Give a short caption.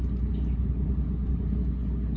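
Muscovy ducklings peeping softly.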